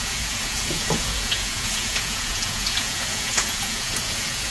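Grated radish being squeezed by hand over a glass dish: faint, scattered wet ticks and drips as the pressed-out juice falls into the dish.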